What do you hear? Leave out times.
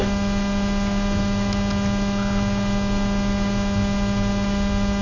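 Steady electrical mains hum from the recording setup.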